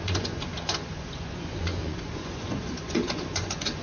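Light clicks and taps of metal RCA cable plugs being handled against the back panel of a power amplifier: a few in the first second and a quick cluster a little after three seconds in.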